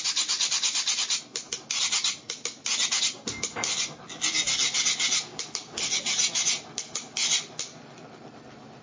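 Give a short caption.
Metal sand-funnel cone (chak-pur) rasped with a metal rod, a loud grating buzz that shakes the coloured sand out in a thin stream.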